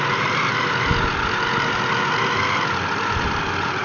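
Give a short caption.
Electric food chopper's motor running steadily, its blades mincing a wet mixture of ground meat, tomato, onion, pepper and parsley.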